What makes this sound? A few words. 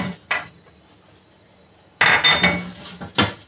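baking tray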